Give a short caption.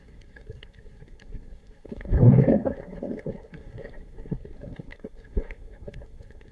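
Water gurgling and sloshing around a diver's underwater camera, with scattered knocks.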